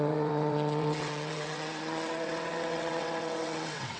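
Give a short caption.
Fire pump's petrol engine held at high revs at a steady high pitch.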